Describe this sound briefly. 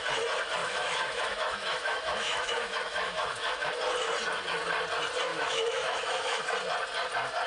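LGB Frank S G-scale model steam locomotive running along the track: a steady whirring and rattling from its electric motor, gears and wheels on the rails.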